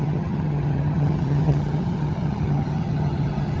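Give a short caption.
Hitachi-built Trenitalia Intercity multiple unit pulling into a station platform: a steady low hum from its running gear that grows louder as it draws alongside.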